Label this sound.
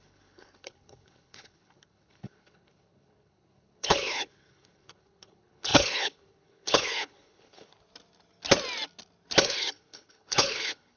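power drill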